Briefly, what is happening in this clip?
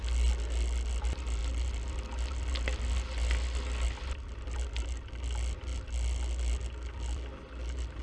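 Wind buffeting the microphone of a bike-mounted action camera while riding along a paved road: a steady low rumble that swells and fades, over a hiss of rolling tyres and air.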